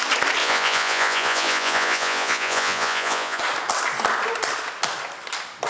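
A group of people applauding: dense hand clapping that holds steady, then thins and fades out over the last two seconds or so.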